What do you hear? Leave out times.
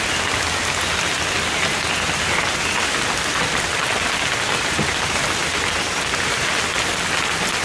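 Steady rain falling on forest foliage, with a few heavier drops striking sharply now and then.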